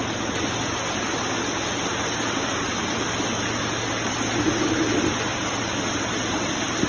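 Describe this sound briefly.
Steady rushing and splashing of churning water in round plastic fish-rearing tubs full of grouper fingerlings.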